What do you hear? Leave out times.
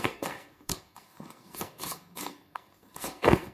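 Tarot cards being shuffled by hand: an irregular run of quick swishes and snaps of the cards.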